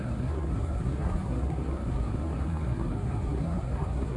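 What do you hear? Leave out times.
1996 Ford F350's 7.3 Powerstroke turbo-diesel V8 running steadily at highway speed, heard from inside the cab over road noise.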